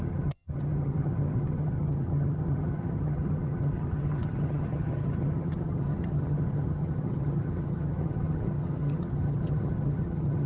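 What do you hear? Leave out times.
Cabin noise of a Boeing 737-800 on approach, heard from a window seat over the wing: a loud, steady roar of its CFM56-7B engines and the airflow.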